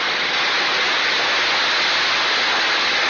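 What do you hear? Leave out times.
Ground-level fireworks barrage: firecrackers going off so fast that they merge into one loud, continuous crackle, with no single bang standing out.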